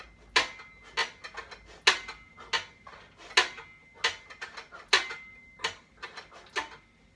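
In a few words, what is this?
pull-up bar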